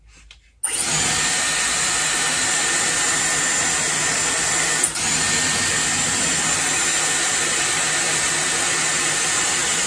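Dyson Airwrap hair styler switched on about a second in, blowing a steady rush of air with a thin high motor whine as hair is wound around its barrel. It dips briefly about halfway and cuts off at the very end.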